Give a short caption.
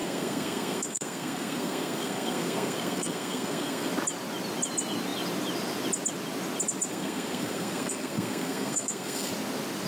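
Steady rush of the Brooks River's flowing water.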